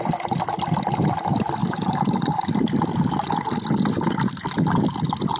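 A thin stream of water poured from a height into a metal bowl, splashing unevenly and continuously as the bowl fills.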